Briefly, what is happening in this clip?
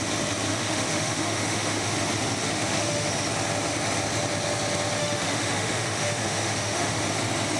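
1995 Chevy C1500's 5.7-litre 350 V8 idling steadily, its serpentine belt turning twin high-output alternators on a dual-alternator bracket.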